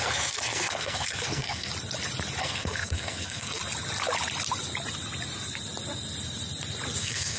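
Clear plastic bag crinkling and rustling as it is handled, with scattered crackles and one sharper click about two and a half seconds in.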